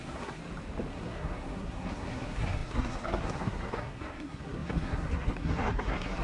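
Wind rushing over a helmet-mounted action camera's microphone on a fast downhill mountain bike run, mixed with the rattle of the bike and its tyres over the dirt trail. It gets louder over the last few seconds.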